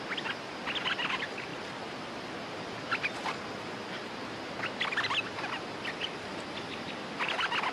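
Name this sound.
bulbul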